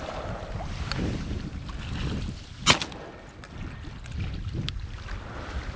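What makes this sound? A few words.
shotgun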